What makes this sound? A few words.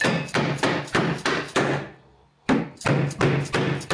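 hammer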